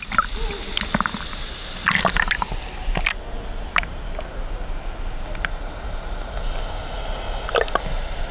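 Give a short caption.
Water sloshing and splashing around a camera held at the surface of a swimming hole.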